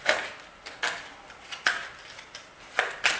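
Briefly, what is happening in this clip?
A deck of tarot cards being shuffled by hand, overhand: about six short swishes at uneven intervals.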